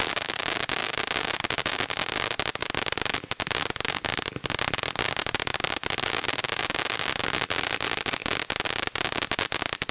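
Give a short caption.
Zeus Fireworks Mystic Fountain ground fountain burning steadily: a continuous hiss of spraying sparks with dense crackling throughout.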